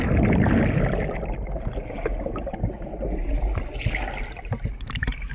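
Swimming-pool water heard by a submerged action camera: a loud rush of water as it goes under, then muffled underwater bubbling and gurgling, with splashing as it comes back up near the end.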